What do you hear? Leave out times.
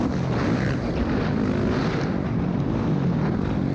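Motocross bike engine heard from the bike itself, revving up and down repeatedly as the rider works the throttle and gears around the track, with a couple of brief drops where the throttle is closed.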